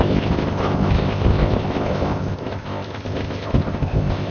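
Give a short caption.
Boeing 777-300's twin jet engines at takeoff power, a loud, steady rumble carried across the airfield, mixed with wind buffeting the microphone.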